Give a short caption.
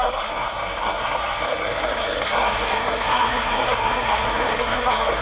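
Scale RC Land Rover Defender 90's electric motor and gear train whining as it crawls through mud, over a steady rushing noise.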